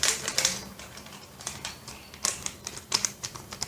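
Paper sachet being handled: short clusters of light clicks and rustles, in about four groups.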